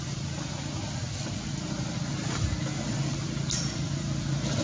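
A motor running steadily with a low, even hum, and one sharp click a little before the end.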